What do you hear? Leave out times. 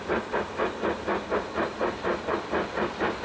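Steam locomotive working a train as it approaches.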